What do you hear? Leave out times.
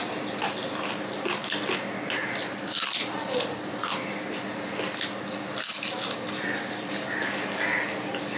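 Close-miked eating sounds: chewing and biting on chicken on the bone, with wet lip smacks and sharp crackling clicks.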